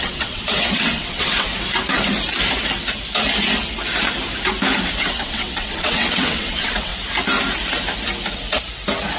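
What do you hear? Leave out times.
Automatic banding machine running through its banding cycles on a box.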